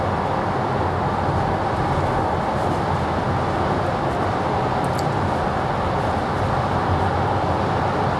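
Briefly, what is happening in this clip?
Steady road and wind noise inside the cabin of a Tesla Model 3 Performance cruising at about 65 mph on 20-inch wheels. It is an electric car, so there is only tyre roar and wind rush with no engine note.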